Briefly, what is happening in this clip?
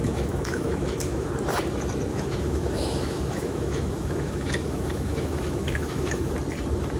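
Close-miked mouth sounds of eating goat meat and offal in curry with the fingers: chewing and biting, with many short, scattered wet clicks and smacks.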